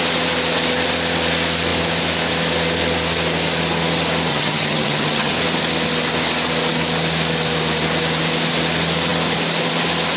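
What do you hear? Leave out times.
Motorboat engine running steadily under a rush of water and wind noise.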